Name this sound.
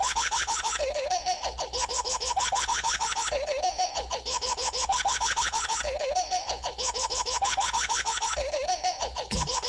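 laughter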